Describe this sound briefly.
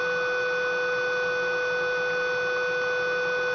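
A steady electrical tone on the cockpit intercom audio, one fixed pitch with a ladder of higher overtones, over a faint rushing noise; the pitch does not change as power is applied.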